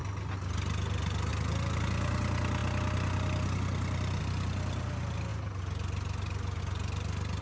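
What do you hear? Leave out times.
Swaraj four-wheel-drive tractor's diesel engine running under load while pulling a chickpea planter through tilled soil.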